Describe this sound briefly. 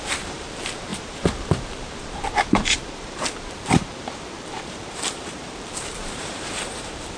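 Rocks knocking and scraping against each other as they are set in place by hand.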